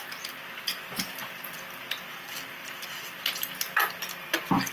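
Scattered small clicks and ticks of people handling, peeling and biting into small green sour fruit with their fingers, over an otherwise quiet room.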